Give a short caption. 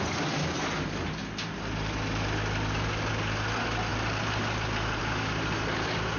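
Diesel engine of a Doosan DX55W wheeled mini excavator running under hydraulic load, with bricks and concrete rubble clattering as the bucket digs and dumps.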